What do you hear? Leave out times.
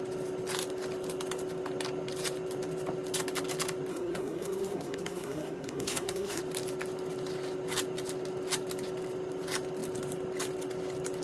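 Masking tape and gloved hands working over a leather sneaker's upper: many irregular light clicks, taps and rustles, a few louder ones, over a steady low hum.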